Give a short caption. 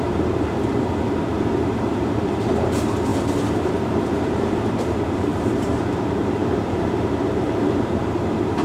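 Hoover Link X Care HLX C10DRGR condenser tumble dryer running a Rapid 45 drying cycle: a steady rumble of the turning drum and fan, with occasional sharp clicks.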